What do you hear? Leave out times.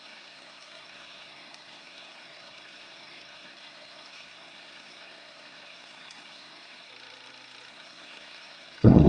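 A faint, steady mechanical hum.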